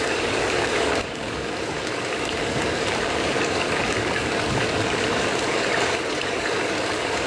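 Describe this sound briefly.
Heavy rain falling steadily, an even, continuous hiss and patter.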